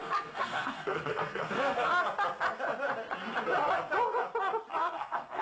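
Human laughter: a long run of quick, repeated chuckles with hardly a pause.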